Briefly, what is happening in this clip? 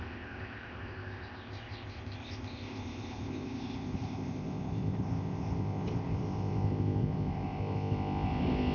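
Diesel locomotive engine running as the locomotive moves, a steady low engine note with rail noise.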